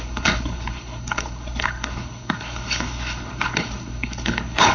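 A plastic makeup compact being handled: a string of small, irregular clicks and taps, the loudest one near the end.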